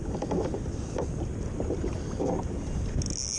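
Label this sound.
kayak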